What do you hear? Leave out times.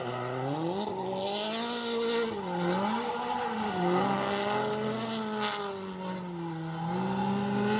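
A Subaru drift car's engine revving up and down again and again as it slides through the turns, with tyre squeal over it.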